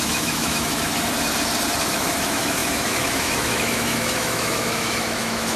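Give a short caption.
Gleaner combine running under load while harvesting soybeans: a steady mechanical drone with a low hum and a thin high whine.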